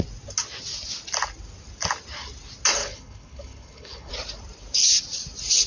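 A run of irregular small clicks and short rustling noises, about eight in all, the loudest two near the end.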